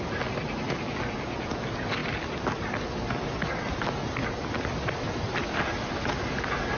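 Footsteps of a person running on sand and dirt ground: a quick, irregular series of light, sharp steps over a steady outdoor hiss.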